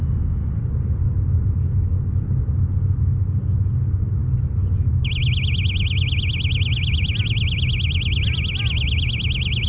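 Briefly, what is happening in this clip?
Steady low rumble of wind buffeting the microphone on an open lakeshore.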